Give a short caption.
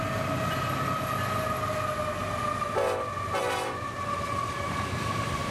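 Union Pacific freight train passing at speed.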